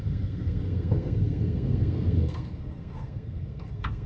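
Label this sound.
gas burner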